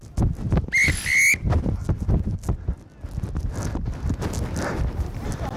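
A referee's pea whistle blown twice in short, shrill blasts about half a second in, over a run of quick low thumps. A steadier rumbling noise follows.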